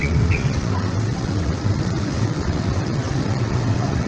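Steady low rumble of distant road traffic. A pair of short high chirps sounds near the start and again near the end.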